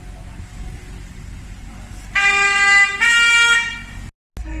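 Passenger train's two-tone horn sounding once, about two and a half seconds in: one note and then a second, different note, each under a second. It plays over the low rumble of the approaching train and ends in an abrupt cut.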